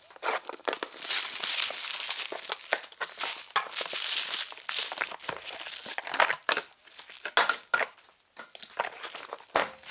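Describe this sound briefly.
Packaging being torn open and crumpled while unpacking: cardboard and packing material rustling, crinkling and tearing, with irregular clicks and knocks.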